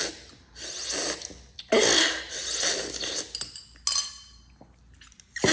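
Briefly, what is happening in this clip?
Slurping a drink through a metal straw from a glass in a series of separate sips, with a few light clinks of the straw against the glass.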